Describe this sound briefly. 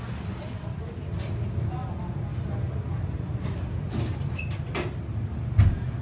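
Indoor shop ambience: a steady low hum, faint distant voices, and a few scattered clicks and knocks.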